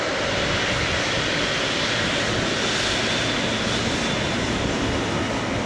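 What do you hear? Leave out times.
Jet engines of a Boeing 777-300 airliner running loud and steady.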